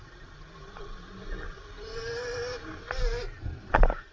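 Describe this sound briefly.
Sur-Ron electric dirt bike riding along a dirt trail: a steady motor whine that swells and rises a little with speed, under a low rumble. Sharp knocks come from the bike over bumps.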